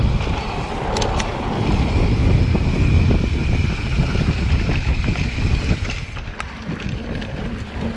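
Mountain bike ridden over a sandy dirt trail, heard from a handlebar-level action camera: heavy wind rumble on the microphone with tyre noise and scattered clicks and knocks from the bike over bumps. A thin steady high hum runs from about one and a half seconds in to about two-thirds through, and the noise eases off a little near the end.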